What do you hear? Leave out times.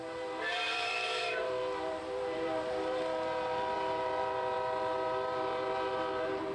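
Steady heavy vehicle running noise.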